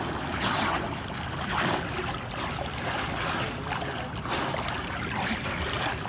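A swimmer's front-crawl arm strokes splashing in a pool, a splash every second or two over a steady water hiss.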